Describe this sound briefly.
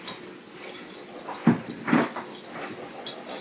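English mastiff puppy making three short vocal sounds while humping a plush rocking horse, with a few light knocks in between.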